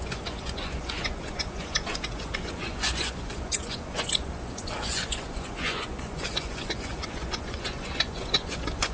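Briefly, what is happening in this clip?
Close-up chewing and biting of a hot dog topped with crunchy garlic flakes, with scattered small crunches throughout over a steady low hum.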